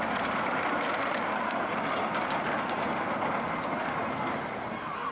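Loud, steady crowd noise: many voices shouting and talking at once, blending into a dense wash with no single voice standing out.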